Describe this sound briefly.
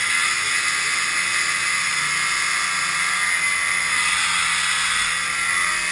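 Vintage snowmobile's two-stroke engine running steadily at trail speed, heard from on board the sled.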